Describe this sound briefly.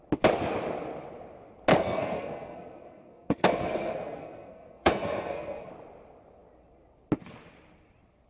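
Keystone Fireworks 'Jump Start' 63-shot firework cake firing shots one after another. Two smaller pops come first.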